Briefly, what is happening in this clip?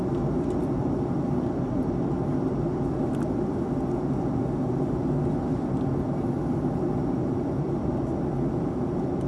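Steady cabin noise of a Boeing 737-800 in flight, heard from a window seat: the even, low drone of its CFM56-7B turbofan engines mixed with the rush of air over the fuselage.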